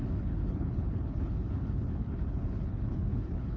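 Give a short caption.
Car driving along the road: a steady low rumble of engine and tyres.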